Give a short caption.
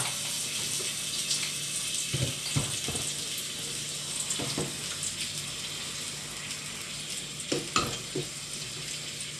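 A pot of chicken soup simmering on a gas burner: a steady watery hiss that slowly fades, broken by a handful of knocks and clinks of a metal ladle against the aluminium pot.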